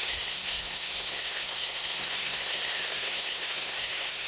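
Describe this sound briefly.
Chicken pieces frying in hot oil in a cast iron skillet: a steady, loud sizzle.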